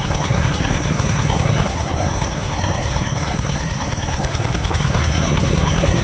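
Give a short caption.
Mini stationary diesel engine running at a steady chug, belt-driving a small centrifugal water pump, with water splashing out of the pump's outlet pipe onto the ground.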